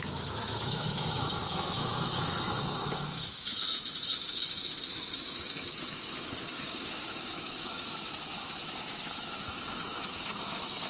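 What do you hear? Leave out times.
Small live-steam garden-railway locomotive running, a rapid, even mechanical beat of exhaust and wheels on the track.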